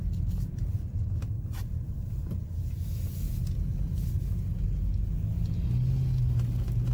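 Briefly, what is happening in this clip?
Car cabin noise while driving on a snow-packed road: steady low engine and tyre rumble.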